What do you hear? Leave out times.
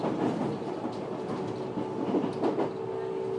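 Tokyo Metro 10000 series train running, heard from inside the passenger car: wheel-and-rail rumble with clickety-clack from rail joints.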